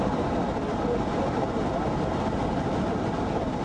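Road noise and wind rushing past a moving vehicle, picked up by the camera's microphone as a loud, steady rumble.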